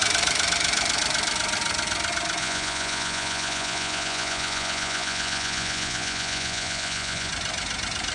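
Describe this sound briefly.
Honda Acty kei truck's under-bed three-cylinder engine idling steadily, heard close through the open engine hatch in the load bed.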